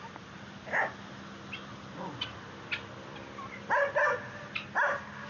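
A dog barking in short, separate barks, about five of them at uneven intervals, with a cluster of three in the last two seconds.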